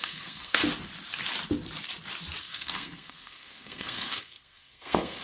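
Plastic bag and foam packaging sheet rustling and crinkling as a speaker is pulled out of its wrapping, with a few sharper crackles.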